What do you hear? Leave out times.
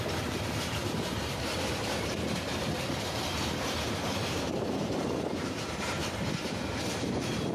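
Loaded coal hopper cars of a freight train rolling past: a steady rumble of steel wheels on rail with clicking as the wheels cross the rail joints.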